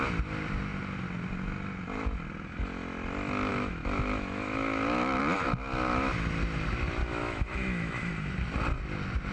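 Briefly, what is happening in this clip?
Motocross dirt bike engine heard close from the rider's helmet, revving hard and easing off again and again as the rider accelerates and backs off around the track. Knocks and clatter are heard as the bike hits the bumps.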